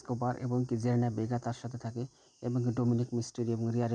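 A man's voice talking in steady narration, with a short pause a little after two seconds in.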